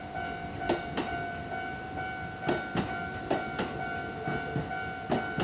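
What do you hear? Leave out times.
Japanese level-crossing warning alarm ringing steadily.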